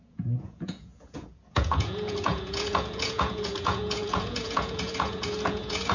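Sewing machine stitching slowly along a folded fabric strap, its motor giving a steady whine with a click at each stitch, about two a second. A few separate handling clicks come before it starts, about one and a half seconds in.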